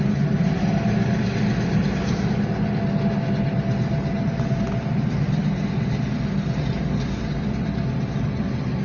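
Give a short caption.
An engine running steadily: an even, low hum with a faint higher tone above it.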